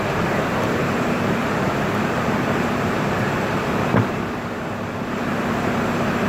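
Steady background hum of a workshop, with one sharp click a little over three and a half seconds in as hands work on the wiring of a PLC panel.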